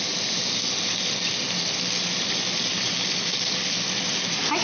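Ground chicken and chopped long onion sizzling faintly and steadily in hot sesame oil in a frying pan, with one short sharp sound near the end.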